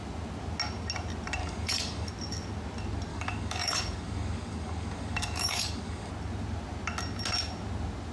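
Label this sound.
metal tools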